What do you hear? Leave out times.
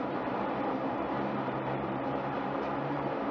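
Steady, loud din of a mill's overhead line shafting running, the engine-driven shafts turning their pulleys and flat belts that drive the Lancashire looms.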